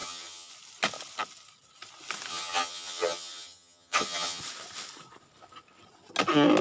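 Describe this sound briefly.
Dodos, a chisel-bladed pole cutter, jabbing into oil palm frond bases and fruit bunch stalks: irregular sharp cracks and crunches of fibrous wood, with short rustling spells between strikes.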